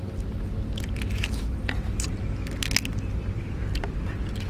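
A man biting and chewing cooked crab, the shell cracking in irregular crisp crunches, the sharpest about three seconds in, over a low steady rumble.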